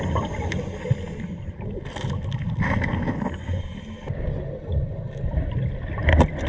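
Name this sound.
scuba regulator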